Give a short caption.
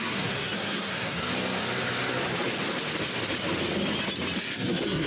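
Car engine running hard under a steady rush of road and tyre noise.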